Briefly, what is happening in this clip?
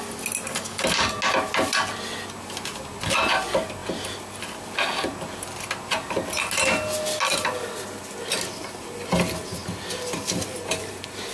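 Irregular metallic clicks, taps and light scrapes as a screwdriver pries a rear brake caliper off its pads and disc. There are a dozen or so separate clinks, a few carrying a short ring.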